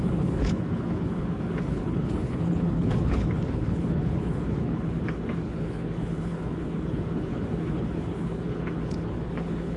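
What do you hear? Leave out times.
Car driving along a narrow patched asphalt road, heard from inside the car: a steady engine hum with tyre and road noise and scattered small knocks.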